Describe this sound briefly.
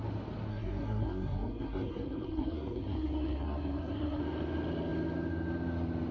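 A motor vehicle running steadily, with a few short high beeps now and then.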